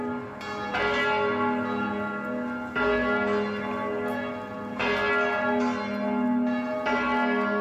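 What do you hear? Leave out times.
Church bells ringing from a belfry, struck one after another in a steady sequence, each bell ringing on under the next.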